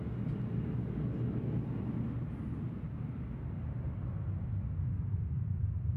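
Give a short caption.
Steady low rumble of a metro train in motion, heard from inside the carriage.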